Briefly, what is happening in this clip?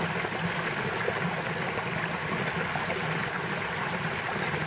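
Mountain headwater stream running over rocks: a steady rush of flowing water.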